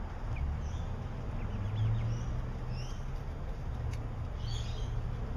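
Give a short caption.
Five-week-old chickens calling as they forage.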